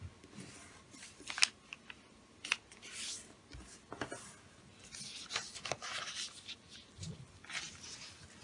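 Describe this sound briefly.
A sheet of origami paper being folded in half and creased by hand: faint rustling and sliding of the paper, with scattered sharp crinkles and taps as the folds are pressed flat.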